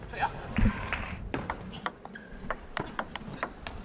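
Table tennis rally: the plastic ball clicking sharply off the bats and the table in quick alternation. A fast run of a dozen or more clicks starts about one and a half seconds in.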